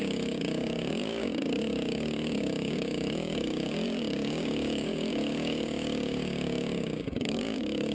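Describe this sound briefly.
Honda dirt bike engine running hard on a dirt trail, its pitch rising and falling as the throttle is opened and closed. Clatter from the rough ground runs through it.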